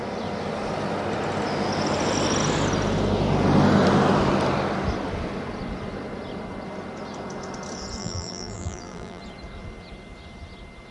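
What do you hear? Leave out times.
Open-air countryside ambience: birds chirping.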